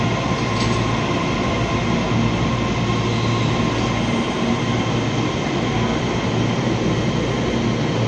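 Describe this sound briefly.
Taiwan Railways EMU3000 electric multiple unit moving along an underground station platform: a steady, echoing rumble of wheels and running gear with a faint steady whine.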